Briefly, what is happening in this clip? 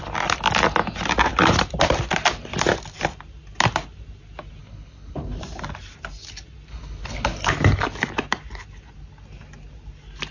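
Latex modelling balloons rubbing, creaking and thunking in short bursts as they are handled and twisted.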